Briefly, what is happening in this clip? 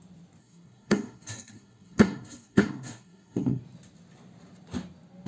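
Screwdriver jabbed into a hollow plastic jerrycan, punching holes.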